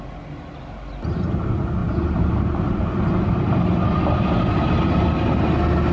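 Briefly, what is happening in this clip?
Stadler GTW 2/6 diesel railcars: first a quieter train sound as one pulls away.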